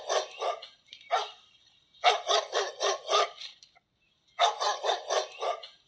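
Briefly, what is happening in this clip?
Recorded dog barking played through a small speaker by a DFPlayer Mini MP3 module, the sound of the PIR motion alarm going off.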